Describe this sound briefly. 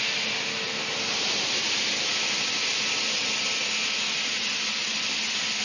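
TOS Svitavy PKSN 32A crawler-feed multi-rip saw running after switch-on: its 45 kW main motor and spinning saw blade make a steady whirring hum with a high whine.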